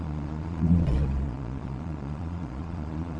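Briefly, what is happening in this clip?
A car driving steadily along a road: tyre, engine and wind noise picked up by a camera mounted on the outside of the car.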